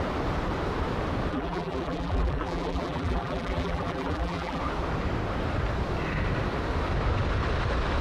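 Ocean surf breaking on a beach, with wind rumbling on the microphone that grows heavier about seven seconds in.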